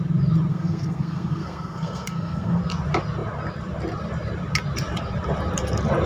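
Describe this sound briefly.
Scattered light clicks and rubbing as a washing machine's rubber drain valve and its spring are handled and flexed, over a steady low hum.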